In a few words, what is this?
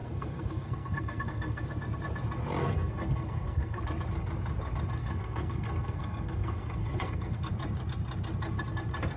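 engine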